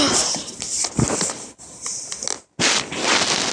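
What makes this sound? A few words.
phone handling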